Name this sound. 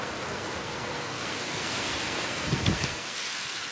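background noise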